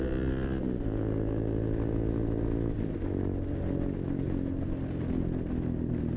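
Kawasaki Z800's inline-four engine running while riding. The engine note steps down about half a second in and again about two and a half seconds in, then holds lower and steady.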